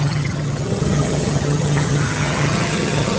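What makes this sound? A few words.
road traffic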